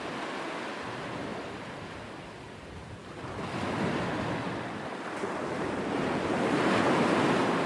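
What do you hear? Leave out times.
Sea surf breaking and washing up a sandy beach.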